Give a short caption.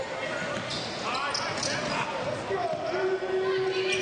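Live game sound on a basketball court: a ball being dribbled on the hardwood and sneakers squeaking in short repeated chirps as players cut, over the murmur of voices in the gym.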